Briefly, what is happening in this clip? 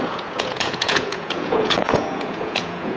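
Hot Wheels toy monster trucks knocking and clattering on a hard tile floor as they are handled: a string of sharp knocks.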